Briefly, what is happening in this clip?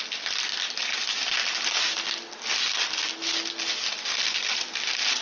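Plastic bubble wrap crinkling and crackling as it is pulled open by hand, with irregular sharp crackles throughout.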